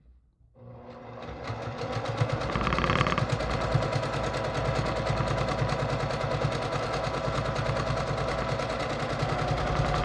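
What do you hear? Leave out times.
Brother PQ1500SL straight-stitch sewing machine stitching steadily while free-motion quilting through a quilt sandwich.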